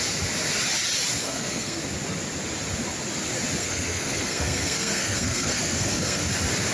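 Rough sea: waves surging and breaking against a shore of concrete breakwater blocks, with wind buffeting the microphone. A brief low thump right at the start, and a louder rushing surge about a second in.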